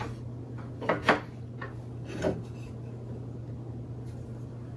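Wooden Layens beehive frame parts being fitted together and handled on a table: a few short wooden knocks, two close together about a second in and another about two and a half seconds in.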